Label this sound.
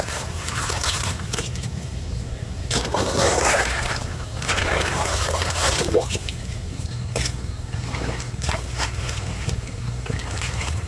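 water sloshing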